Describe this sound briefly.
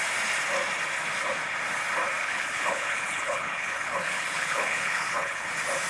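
Double-headed steam locomotives, an MZA 1700 and a Mikado, working under steam.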